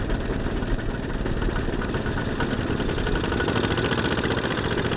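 Two-wheel walking tractors' single-cylinder diesel engines chugging steadily under load as they haul sack-laden trailers through deep mud.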